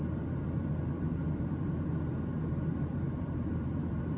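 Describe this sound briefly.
Steady cabin drone of a jet airliner in cruise, heard inside the cabin beside the engine: an even, constant rumble with a few steady hums in it.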